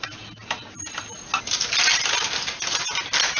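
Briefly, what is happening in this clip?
Hands working dough in a stainless steel bowl, with a few sharp knocks against the bowl.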